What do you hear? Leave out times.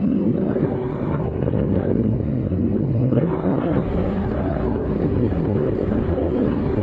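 Wind buffeting a GoPro's microphone in paraglider flight.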